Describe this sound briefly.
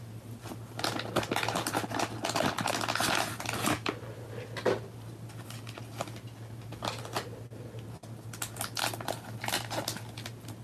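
Plastic and foil trading-card pack wrappers crinkling and tearing open in gloved hands, in irregular spells of crackle with short pauses.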